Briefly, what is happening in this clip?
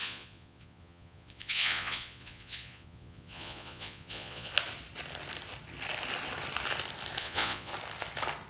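Hands crinkling plastic and squeezing slime full of foam beads: crackly, crunchy bursts with sharp clicks, broken by short pauses.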